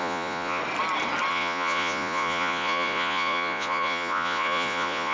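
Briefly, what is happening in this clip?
Waterfowl calling.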